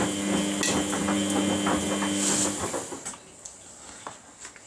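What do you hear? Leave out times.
Samsung WF80F5E0W4W front-loading washing machine tumbling its wash: the drum motor hums steadily while water and laundry slosh in the drum.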